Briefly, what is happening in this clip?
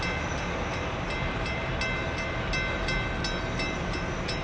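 Double-deck commuter train running past at a distance: a steady rumble with a repeating click of wheels over rail joints and a few steady high tones above it.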